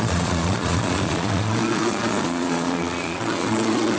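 Two vintage sedans' engines at full throttle as they launch off a drag strip's starting line and accelerate away. The engine pitch climbs, dips briefly a little past three seconds in, then climbs again.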